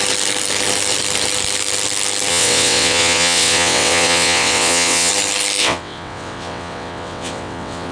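High-voltage arc from a microwave oven transformer burning through an LED Christmas-light lead: a loud, steady buzzing hiss with a mains-like hum. It cuts off suddenly about five and a half seconds in, leaving only a few faint clicks.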